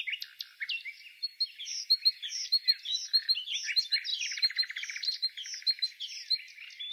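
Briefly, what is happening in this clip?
Songbirds chirping and trilling continuously, a dense run of quick high-pitched notes with short lulls.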